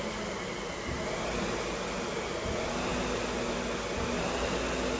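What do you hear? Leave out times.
Concept2 SkiErg's air-resistance flywheel fan whirring.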